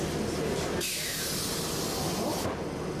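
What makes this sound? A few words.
tram air brake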